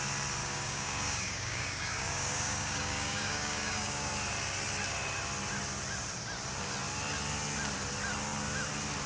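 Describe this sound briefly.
An engine idling steadily, with a repeated wavering, rising-and-falling note over it.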